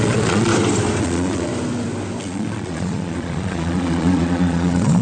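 Engines of several junior sedan speedway cars running as they race on a wet dirt track. Their pitch rises and falls with the throttle, and one engine revs up near the end.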